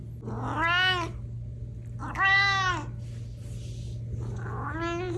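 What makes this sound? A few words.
cat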